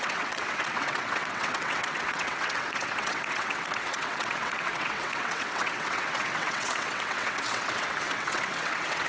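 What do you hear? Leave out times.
A large audience applauding: dense, steady clapping that holds evenly without a break.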